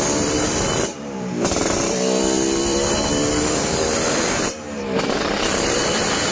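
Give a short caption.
Tuned Yamaha RX-King 135cc two-stroke single with a kolong kobra expansion-chamber exhaust, running hard on a dyno. The engine note climbs in pitch between several brief dips.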